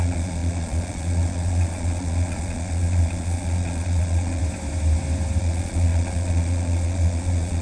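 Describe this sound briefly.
Electric-powered DHC-2 Beaver floatplane taxiing on the water, its magni500 electric motor and propeller running steadily. The sound is a constant low rumble with a steady hum above it.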